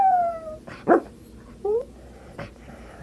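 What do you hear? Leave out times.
Miniature Pinscher whining in a string of about seven short, pitched whines, some sliding down and some sliding up in pitch.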